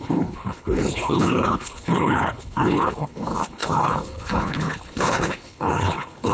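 Dogs growling while they wrestle in play: a string of short, rough growls, about one or two a second.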